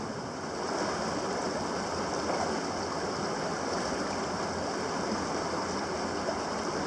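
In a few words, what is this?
stream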